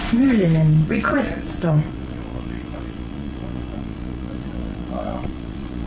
Durchfahrt in Mülenen bei Bern Spiez
Durchfahrt in Mülenen bei Spiez, es geht alpwärts in Richtung Bern und Wallis
Spiez, Schweiz, 8 July 2011, ~15:00